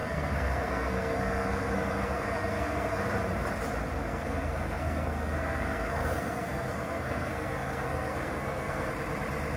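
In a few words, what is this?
truck engine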